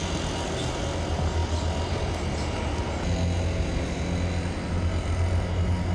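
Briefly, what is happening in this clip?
Steady city street traffic noise, a low rumble with a hiss, from cars on a rain-wet road.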